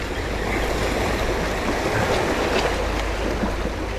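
Sea surf washing against jetty rocks, a steady, even wash of water, with wind rumbling on the microphone underneath.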